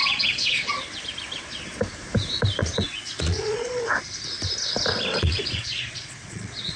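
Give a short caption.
Mother cat and kittens calling.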